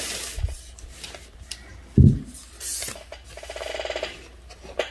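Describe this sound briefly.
Handling sounds at a calligraphy desk.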